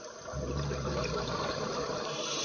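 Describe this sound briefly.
Scuba breathing through a regulator underwater.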